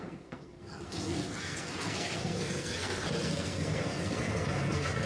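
Water running steadily from a tap, turned on about half a second in, with a sharp click near the end.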